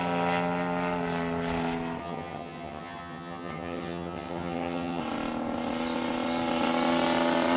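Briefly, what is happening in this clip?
RCGF 55cc two-stroke gas engine and propeller of a giant-scale RC aerobatic plane in flight, its note dipping and climbing in pitch several times as it flies.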